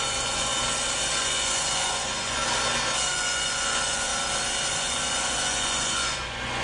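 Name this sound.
table saw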